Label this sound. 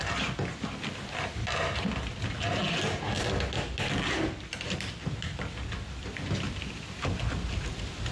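cable conduit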